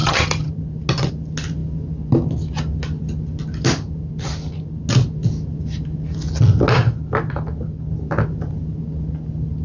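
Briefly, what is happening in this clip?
A deck of tarot cards being riffle-shuffled.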